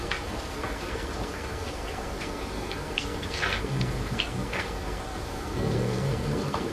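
Several cats eating kibble and pieces of rotisserie chicken off platters: scattered faint crunching and clicking of chewing, with a low growl twice in the second half.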